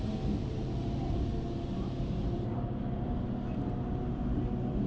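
Electric suburban train pulling out of the station at low speed, heard from its open doorway: a steady rumble with a hum of several even tones from the running gear and motors. A hiss in the upper range stops about two and a half seconds in.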